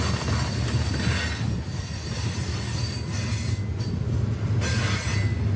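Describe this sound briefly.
Covered hopper cars of a freight train rolling past close by: a steady low rumble of steel wheels on rail, with high-pitched wheel squeal coming and going in patches.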